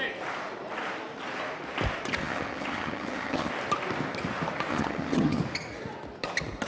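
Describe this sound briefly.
A badminton rally.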